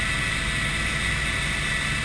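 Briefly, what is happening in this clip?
Helicopter in flight heard from inside the cabin: a steady low rumble of engine and rotor with a constant high whine on top.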